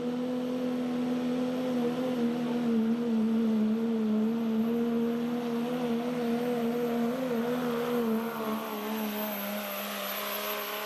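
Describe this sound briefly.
Dodge Ram pulling truck's Cummins diesel engine held at high revs under full load as it drags the pulling sled, with a thin high whistle over the engine note.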